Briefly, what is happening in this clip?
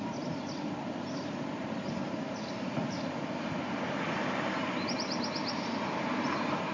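City street ambience.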